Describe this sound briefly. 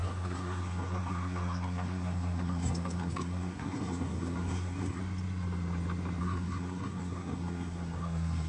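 Komatsu bulldozer's diesel engine running steadily at work.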